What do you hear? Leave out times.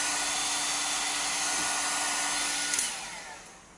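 An electric heat gun is switched on with a click and its fan spins up, rising to a steady blowing whir with a low motor hum. It is shrinking heat-shrink tubing over a coaxial cable's N-male connector.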